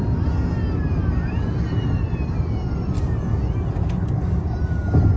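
Steady road and wind noise inside a Toyota Corolla's cabin at highway speed, about 76 mph, with a brief low thump about four and a half seconds in.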